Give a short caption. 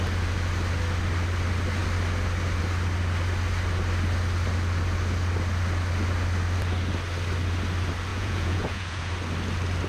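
Steady low drone of a boat's motor under a constant rush of water and wind.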